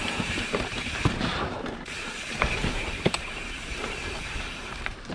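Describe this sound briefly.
Mountain bike riding over dirt singletrack: tyres rolling on the dirt, chain and frame rattling with scattered clicks, and the rear hub's freewheel ratcheting as the rider coasts.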